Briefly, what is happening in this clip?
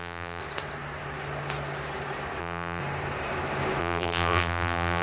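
A low engine hum grows steadily louder, probably a passing vehicle. Over it come a few sharp crunches as a dog chews a frozen raw tilapia.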